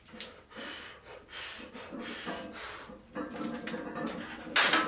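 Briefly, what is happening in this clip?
A powerlifter's heavy, forced breathing and short straining grunts while working under a heavy barbell squat.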